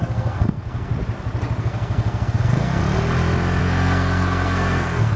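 Motorcycle engine running with a rapid, even putter, then revving up about three seconds in, holding the higher pitch for a couple of seconds and easing off near the end.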